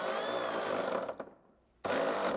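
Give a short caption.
Milwaukee cordless electric ratchet driving a rock-slider mounting bolt tight. A few light clicks come first.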